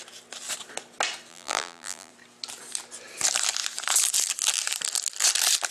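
A few light clicks as trading cards are handled. Then, from nearly three and a half seconds in, the foil wrapper of a 2013-14 Upper Deck SP Authentic hockey card pack crinkles and tears steadily as it is ripped open.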